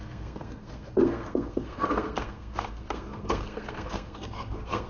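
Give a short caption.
Hands working loose and clearing the cut-off wood at the foot of a freshly undercut wooden door casing: irregular small knocks, scrapes and rubbing of wood on wood and on the subfloor.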